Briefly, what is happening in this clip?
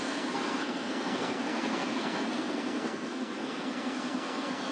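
Intermodal freight train running past on the rails: a loud, steady noise of wheels and cars that holds even throughout.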